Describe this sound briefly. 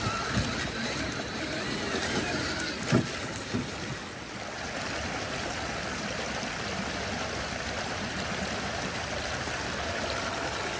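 Creek water running and splashing over rocks as a 1/6-scale Axial SCX6 Honcho RC crawler drives through it, its electric motor and gears whining faintly at times. A few sharp knocks sound as the truck clambers over the rocks.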